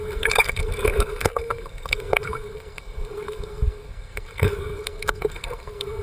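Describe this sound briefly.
Swimmer's underwater camera picking up muffled water noise and gurgling.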